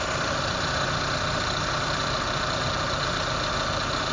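Opel Z22XE 2.2-litre Ecotec inline-four engine idling steadily.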